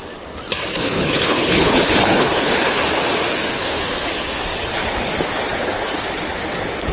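Surf breaking and washing up a beach: a steady rush of waves that swells about two seconds in.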